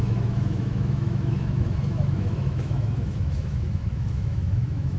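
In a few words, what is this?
ambient noise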